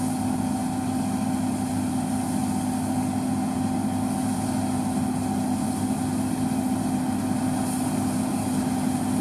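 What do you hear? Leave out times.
John Deere S690i rotary combine harvesting barley, its diesel engine and threshing machinery running steadily under load with a constant hum. It grows slightly louder as the machine comes closer.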